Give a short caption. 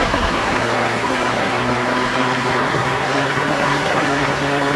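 Shallow creek water rippling steadily over riffles, with the electric motor and air propeller of a remote-control swamp boat humming faintly in and out, its pitch shifting as the throttle changes.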